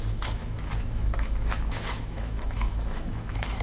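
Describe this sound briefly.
Close-miked chewing and crunching of crisp fried snacks and vegetable bhaji eaten by hand, many short crunches over a steady low hum.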